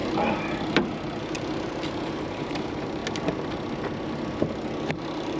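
Semi truck's diesel engine idling steadily, with a few sharp clicks and knocks as snow is knocked off the cab. Near the end there is a short falling squeak, the loudest sound, as the cab door swings open.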